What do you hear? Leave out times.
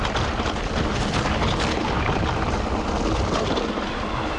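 Wind buffeting the microphone: a steady, loud rumble with scattered short clicks and rattles.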